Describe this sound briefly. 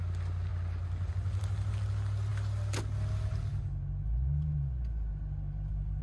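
Old Land Rover Discovery's engine running as the vehicle pulls in to park.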